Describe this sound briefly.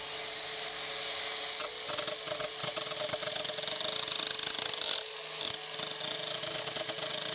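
Parkside Performance PWSAP 20-Li B2 cordless angle grinder with a brushless motor, running with a steady whine while its disc grinds against the edge of a steel blade.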